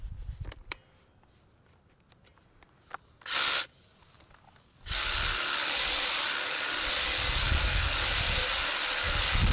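Makita DUH602 cordless hedge trimmer, with its 600 mm blade: a short burst a little after two and a half seconds in, then from about four and a half seconds in it runs steadily as the blade cuts through a leafy hedge.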